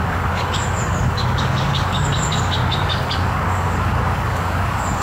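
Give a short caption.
Small birds calling in scattered short, high chirps.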